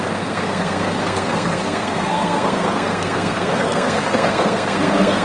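Heavy engine idling steadily, a low even hum.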